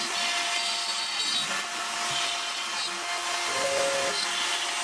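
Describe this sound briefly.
Hobby CNC router spindle running steadily as its bit mills grooves through a wooden panel and cured epoxy inlay: a constant whine with chip-cutting noise.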